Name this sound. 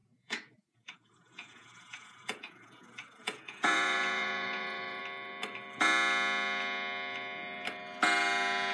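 wall clock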